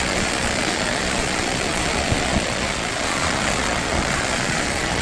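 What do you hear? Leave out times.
Ocean surf washing over shoreline rocks, mixed with wind on the microphone.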